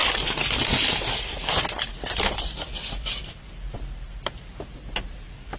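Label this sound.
paper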